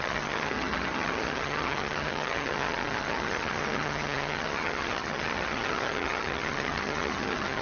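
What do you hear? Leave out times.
Theatre audience applauding with dense, steady clapping.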